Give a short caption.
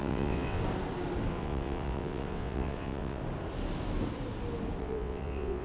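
A New York City subway car running through a tunnel, heard from inside: a steady rumble of wheels on the rails with a whining tone, and two brief bursts of hiss.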